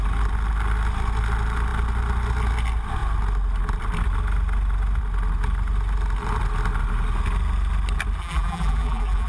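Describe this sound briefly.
Go-kart engine running hard on track, heard loud from the onboard camera.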